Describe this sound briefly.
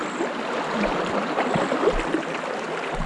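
Small river running over its bed.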